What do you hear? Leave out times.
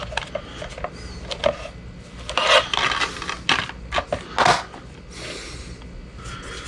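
Plastic Blu-ray keep case and its paper cover sleeve being handled: light rustling and small clicks.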